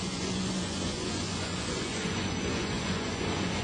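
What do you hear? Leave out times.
Toilet-roll and kitchen-towel converting line running: a loud, steady mechanical clatter and rumble of rollers and drives, with a steady hum and a thin high whine.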